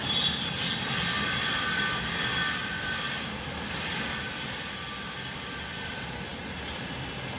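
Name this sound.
freight train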